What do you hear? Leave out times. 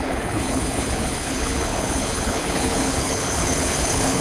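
ICE 2 high-speed train rolling slowly past along the platform, its wheels and running gear rumbling with a steady low hum.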